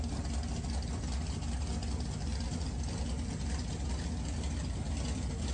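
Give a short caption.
347 stroker small-block Ford V8 on a cold start, running through open long-tube headers.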